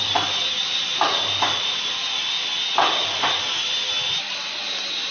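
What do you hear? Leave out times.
Four pairs of short knocks on wood as fibrous insulation is packed into the gap between a log beam and a log post.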